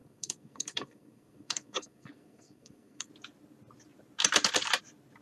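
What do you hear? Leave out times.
Computer keyboard keys being tapped: scattered single keystrokes.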